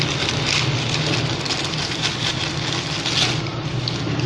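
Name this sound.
plastic bag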